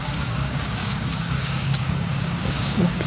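A steady low mechanical hum, like an engine running, under a constant hiss, with a few faint clicks.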